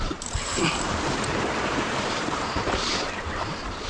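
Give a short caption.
Wind buffeting the microphone over sea water washing against the shore, with splashing from a hooked fish fighting at the surface.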